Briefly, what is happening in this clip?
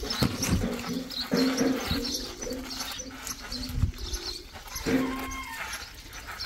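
Small birds chirping repeatedly.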